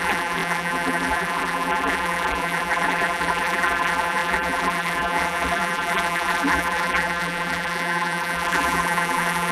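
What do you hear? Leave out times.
Engine of a mobile boat hoist (travel lift) running steadily as it drives along carrying a fishing boat in its slings.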